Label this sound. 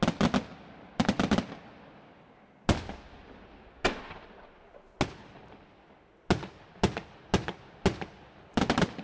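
fireworks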